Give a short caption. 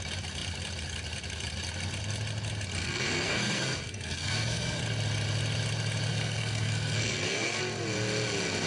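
Vintage pickup drag truck's engine idling loudly and steadily.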